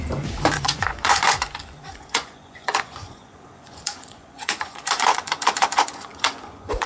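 A loose part rattling inside a Mac mini's slot-loading optical drive as the drive is tilted and shaken by hand. It sounds as irregular clusters of light clicks and clatters: something has come loose inside the drive.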